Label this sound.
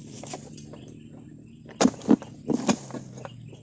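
harvesting chisel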